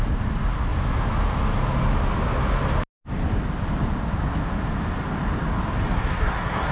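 Wind rushing over a bike-mounted camera's microphone while cycling, with a deep rumble and tyre noise on tarmac. The sound cuts out for a split second about three seconds in.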